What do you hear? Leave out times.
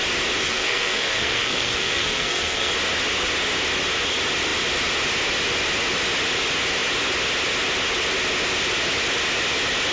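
Racing go-kart engine running flat out, picked up by an onboard camera microphone that is overloaded into a constant, very loud, distorted noise mixed with wind rush.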